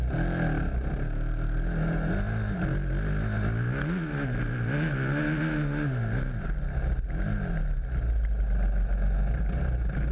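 Honda single-cylinder four-stroke dirt bike engine running under load, its pitch rising and falling again and again as the throttle is opened and closed.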